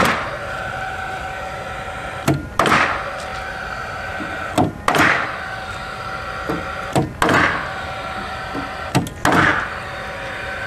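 Paslode cordless framing nailer firing five times, about every two seconds, driving 2 3/8-inch galvanized ring-shank nails through plywood decking into the floor frame. Each shot is a sharp bang with a faint click just before it, and there is a steady whir between shots.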